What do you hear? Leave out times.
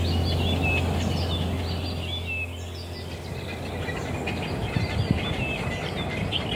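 Many small birds chirping in quick, short notes across the tree colony.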